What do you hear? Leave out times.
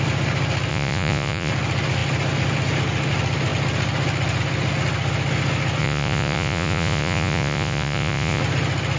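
Band sawmill running with a loud, steady drone, its blade sawing teak logs.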